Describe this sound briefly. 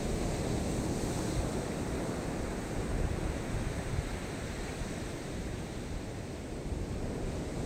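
Rough surf breaking and washing up a sandy beach, with wind buffeting the microphone.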